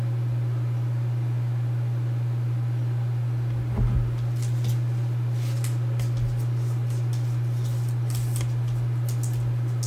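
A steady low hum, with a few faint, scattered clicks and short rustles as a trading card and a clear plastic card holder are handled.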